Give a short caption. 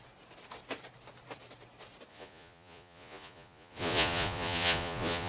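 Plastic spreader tapping and scraping as Bondo body filler is mixed with its cream hardener and spread on a fiberglass surface.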